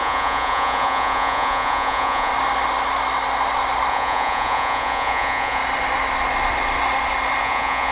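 Handheld electric heat gun (a cheap Harbor Freight model) running steadily, a continuous blowing hiss with a faint steady whine from its fan.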